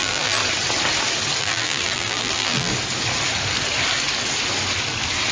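Marinated chicken pieces sizzling in hot oil in a nonstick wok: a steady frying hiss.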